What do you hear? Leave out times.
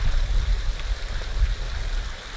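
Steady rushing of water from a small waterfall spilling into a pond, broken by a few low rumbles of wind on the microphone.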